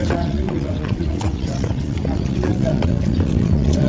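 Footsteps on a concrete street, heard as irregular short clicks a few times a second, over a steady low rumble.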